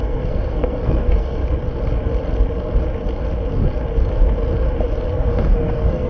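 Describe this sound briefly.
Steady rumble of wind and road noise picked up by a seatpost-mounted camera on a road bike riding at race speed, with a faint steady hum.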